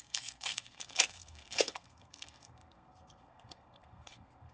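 Foil trading-card pack being torn open and crinkled: a quick run of sharp crackles over the first two seconds, then lighter ticks as the cards are handled.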